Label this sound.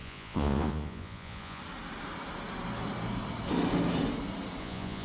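thump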